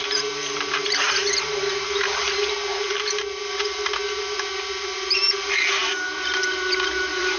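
Workshop sounds: a steady machine hum underneath, with light knocks and scrapes of boards and tools being handled, and a few short high squeaks about five seconds in.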